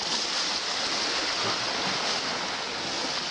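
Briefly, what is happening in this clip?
Black Sea water washing over a stony shore: a steady hiss of surf that swells and eases a little from moment to moment.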